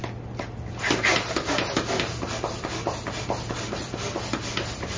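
Hand balloon pump worked with quick strokes, ten pumps in all, air rushing through it as it inflates a 9-inch balloon. The pumping starts about a second in, after a few light clicks as the balloon is fitted onto the nozzle.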